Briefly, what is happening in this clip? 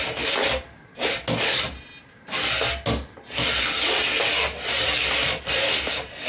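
Tiny gear motors of a 75 g two-wheel-drive fleaweight robot driving in short stop-start bursts across a wooden tabletop, the wheels and chassis scrubbing on the wood.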